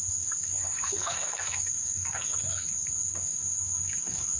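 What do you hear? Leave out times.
Steady, high-pitched drone of insects, crickets or cicadas in chorus, with soft splashes and drips at irregular intervals as a wooden canoe paddle dips into the water.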